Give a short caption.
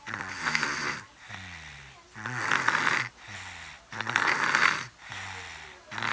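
Sleeping toddler snoring through an open mouth.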